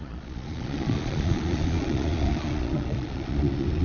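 Boat engine running with a steady hum, under wind buffeting the microphone and the wash of river water. It comes in about a second in and stays level.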